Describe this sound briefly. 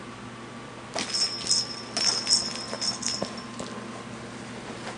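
A kitten playing with cat toys on carpet.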